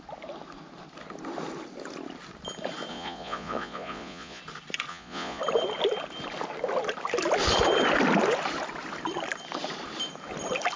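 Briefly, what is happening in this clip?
River water sloshing and lapping close by, with scattered small knocks and splashes.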